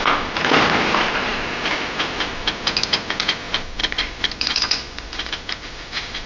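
Typewriter keys clacking in quick runs of typing, after two sharper knocks in the first second.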